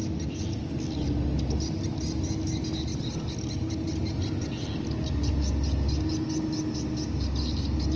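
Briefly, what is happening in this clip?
Lonking CDM6085 mini excavator's diesel engine running while it works.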